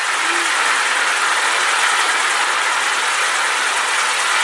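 Penny-farthing firework wheel burning, giving a steady rushing hiss as it spins and sprays sparks.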